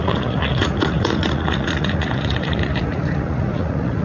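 Water poured from a kettle into a ceramic mug, faint, with scattered light clicks.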